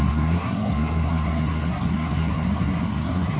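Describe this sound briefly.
Bobcat S510 skid steer loader's diesel engine running.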